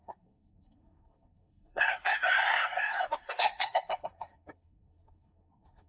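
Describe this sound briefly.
Roosters crowing several times.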